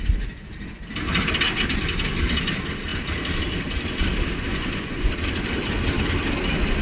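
Miniature ride-on railway locomotive running along the track toward the listener, drawing nearer. A low rumble of running gear on the rails comes first, then a dense hiss starts abruptly about half a second in and carries on steadily.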